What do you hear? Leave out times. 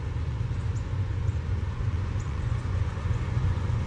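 BNSF freight train approaching and passing.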